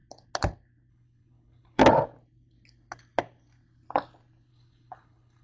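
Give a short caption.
Kitchen handling sounds: irregular knocks, taps and clinks of utensils and containers on a counter over a steady low hum.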